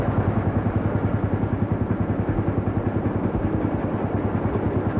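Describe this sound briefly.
Engine running with a fast, steady rhythmic beat.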